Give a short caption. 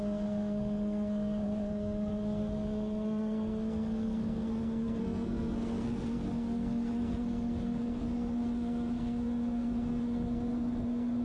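Kawasaki ZX-25R's inline-four engine with a Yoshimura R-11 exhaust, cruising steadily in sixth gear under wind rush.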